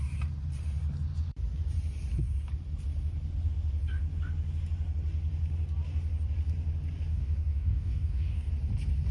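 A steady low rumble with faint scattered ticks.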